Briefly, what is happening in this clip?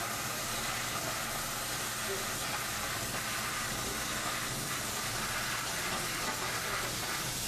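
Oxy-fuel cutting torch flame hissing steadily while the steel plate is heated.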